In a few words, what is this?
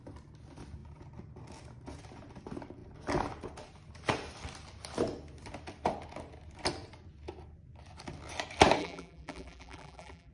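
plastic bag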